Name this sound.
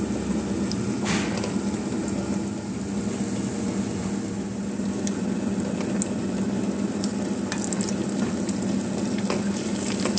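frying food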